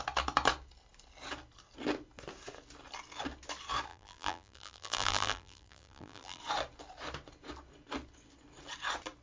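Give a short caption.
Close-up biting and chewing of crunchy, flaky humidifier freezer frost.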